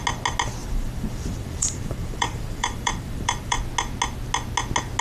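Key-press clicks from a tablet's on-screen keyboard as letters are typed one by one: a quick run of about twenty short, pitched ticks, in small bursts with a brief pause between.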